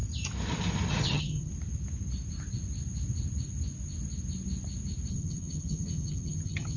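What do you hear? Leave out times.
Insects in the swamp vegetation.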